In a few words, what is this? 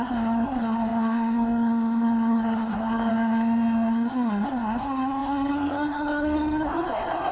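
RC car engine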